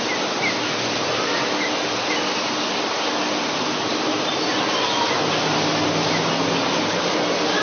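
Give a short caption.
Outdoor ambience: a steady hiss with a faint low hum underneath and scattered faint bird chirps.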